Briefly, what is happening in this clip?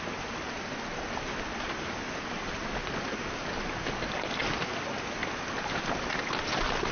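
Steady rush of running water.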